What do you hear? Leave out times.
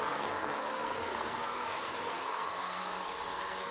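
Model Virgin train running around its track: its small electric motor whirring steadily along with the wheels on the rails, swelling louder several times as it passes close.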